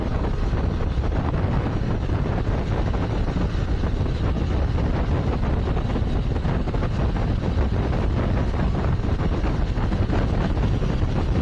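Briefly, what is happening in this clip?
Wind buffeting the microphone of a motorcycle on the move, over a low engine and road rumble.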